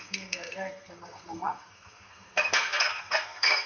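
Wooden spoon stirring chicken in an aluminium cooking pot, with sharp metallic clinks and knocks against the pot, in two clusters: a short one at the start and a louder one from about two and a half seconds in.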